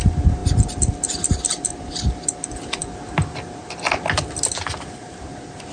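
Scattered light clicks and taps of a glue bottle and small paper pieces being handled and pressed down on a card, with a few sharper clicks around the middle.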